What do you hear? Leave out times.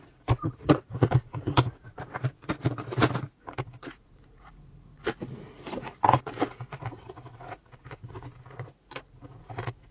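Clicks and knocks of a Hantek 2D72 handheld oscilloscope's plastic case being handled, its buttons pressed and the case opened, over a steady low hum. Short high chirps come now and then, a few at a time.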